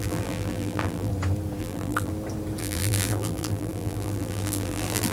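Close handling noises, scattered light clicks and rustles, with a short flurry of clicks near the end, over a steady low hum.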